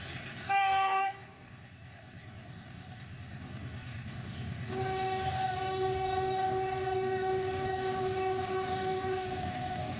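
Diesel locomotive horn: a short blast about a second in, then one long blast from about halfway to near the end. Under it the locomotive's engine throbs rhythmically, growing louder as the train approaches.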